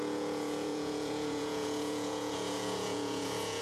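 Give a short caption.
Gasoline V8 engine of a Chevrolet pickup at full throttle, pulling a weight-transfer sled.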